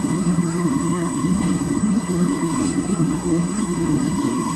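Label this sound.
hammer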